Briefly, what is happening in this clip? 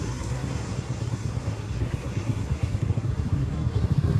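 Motorcycle engines running, with the rider's own bike moving off and riding through city traffic.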